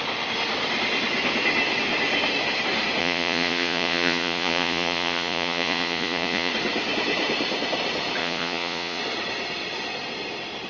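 Container freight train rolling past, the steady noise of its wagons' wheels on the rails, slowly fading near the end.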